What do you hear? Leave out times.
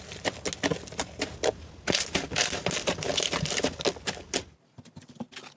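Hands squishing and kneading slime, giving a dense run of crackling clicks and pops as air pockets burst.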